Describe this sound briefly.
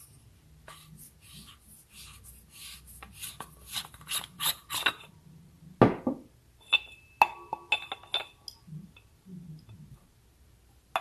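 Thrunite TN42v2 flashlight's aluminium body being twisted apart and back together by hand: two spells of rapid clicking, rasping thread noise, with a knock and a few ringing metallic clinks between them.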